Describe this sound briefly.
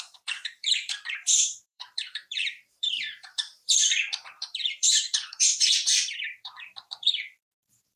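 Small birds chirping and twittering in quick runs of short calls.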